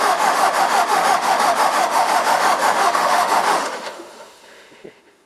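The Ford Jubilee tractor's four-cylinder engine being cranked over by its starter, a fast even chugging of about six or seven pulses a second, for about four and a half seconds, then the starter stops without the engine catching. It is a hard start after the tractor has sat unused for over a week.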